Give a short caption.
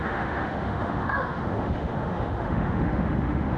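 Steady low rumbling background noise.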